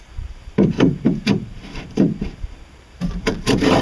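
Knocks and clatter of a stainless steel pipe being handled: about six separate knocks in the first half, then a denser clattering scrape near the end as the pipe is worked into a socket on the boat hull.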